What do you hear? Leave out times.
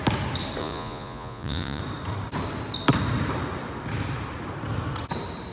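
Basketball dribbling and bouncing on a hardwood gym floor in repeated runs of sharp bounces, with short high sneaker squeaks on the court between them.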